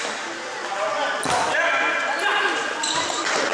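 Futsal ball being kicked and bouncing on a sports-hall floor, with a sharp knock about one and a half seconds in and several more after it, amid players' and spectators' shouts, all echoing in a large hall.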